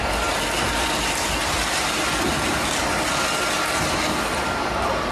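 Several robot vacuum cleaners running at once, a steady whir of their suction motors and brushes as they sweep up dry cereal from a hardwood floor, with a few faint ticks.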